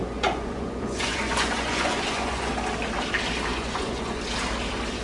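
Hot water poured from a stainless steel pot over metal mesh range hood filters in a sink, a steady splashing pour that starts about half a second in, after a light knock.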